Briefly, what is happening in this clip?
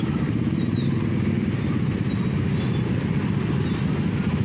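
Many motorcycle and scooter engines running at once, a steady, dense low drone of a slow-moving crowd of motorbikes.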